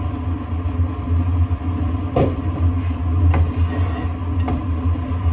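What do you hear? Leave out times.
A steady low mechanical hum.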